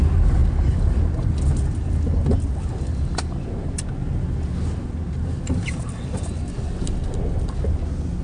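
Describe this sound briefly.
Engine and road rumble heard from on board a vehicle moving slowly along a street, a steady deep drone with a few faint ticks and rattles.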